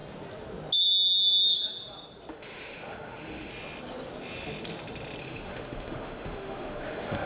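A referee's whistle blown once, a short, loud, steady high blast of about a second, signalling the start of a freestyle wrestling bout. It sounds over the murmur of a crowd in a large hall.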